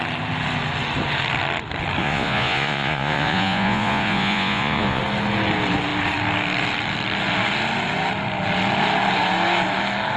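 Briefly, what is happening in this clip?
Several demolition derby cars' engines revving up and down at once, their pitches rising and falling over one another, with a few sharp bangs of cars crashing into each other.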